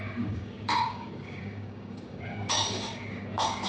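A steel spoon clinking against a stainless steel bowl and plate-ware during a meal: three short, sharp clinks, about a second in and twice near the end.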